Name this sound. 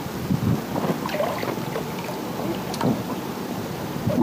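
water splashing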